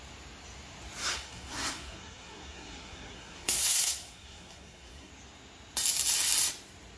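Electric arc welder laying short tack welds on a steel frame of motorcycle sprockets and chain. There are two brief bursts of the arc, the first about three and a half seconds in and the second, slightly longer one, near the end.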